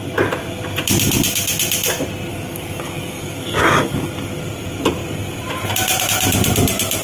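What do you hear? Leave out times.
Rinnai three-burner built-in gas hob being lit one burner at a time.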